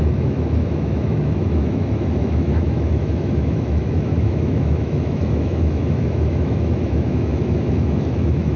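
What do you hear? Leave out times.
Steady cabin roar inside a Bombardier CRJ900 airliner in descent: airflow over the fuselage and its two rear-mounted turbofan engines, a deep, even rumble with a faint steady whine on top.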